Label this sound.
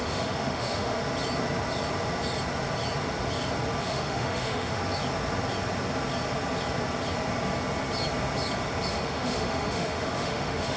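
tool grinder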